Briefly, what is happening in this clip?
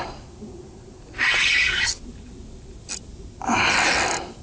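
A man breathing hard from the effort of fighting a hooked fish on a bent rod.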